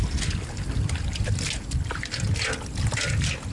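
Wet mud squelching and splashing in short bursts as hands dig through a waterlogged field, with wind rumbling on the microphone.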